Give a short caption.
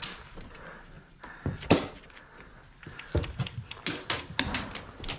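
Footsteps and knocks on plywood inside a small wooden structure: irregular sharp knocks and thuds.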